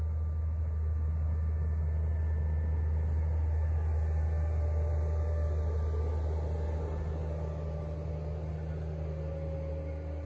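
Farm tractor engine running steadily as it pulls a seed drill through the field, a continuous low drone that eases a little near the end.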